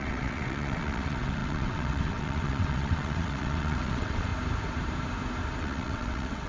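A vehicle engine idling: a steady low rumble with a faint constant hum.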